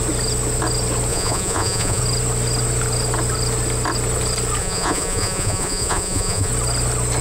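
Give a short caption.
Insects chirping steadily: a continuous high trill with a rapid, evenly repeating high chirp over it. A steady low hum runs underneath, with scattered faint ticks.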